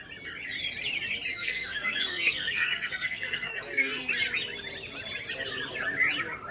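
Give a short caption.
Many white-rumped shamas (murai batu) singing at once in a dense chorus of overlapping whistles, trills and chirps, with no pauses.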